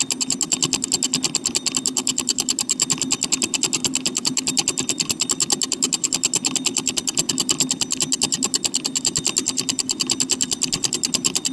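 Rapid, evenly spaced ticking, about eight clicks a second, over a faint steady hum.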